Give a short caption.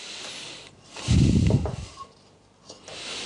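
A thin sheet of wax foundation rubbing and sliding against a wired wooden brood frame as it is fitted: two soft hissing rubs.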